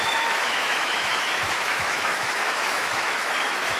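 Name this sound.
audience applause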